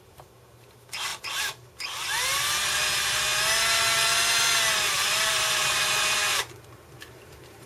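Cordless drill with a small twist bit drilling into a phonograph cartridge clamped in a bench vise. Two short blips come about half a second in, then a run of about four and a half seconds: the motor whine rises as it spins up, holds steady, dips briefly, and cuts off suddenly.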